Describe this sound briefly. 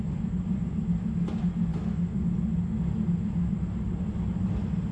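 A train running by.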